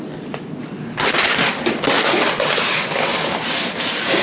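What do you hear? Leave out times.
Handling noise from the recording phone as it is moved and fitted onto a camera stand.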